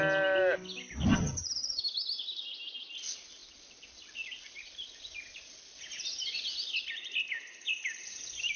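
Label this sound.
birds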